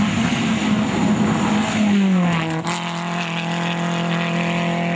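Rally car driven flat out on a gravel stage, engine at high revs as it approaches. Its pitch drops as it passes about two and a half seconds in, then the engine note holds steady as it pulls away.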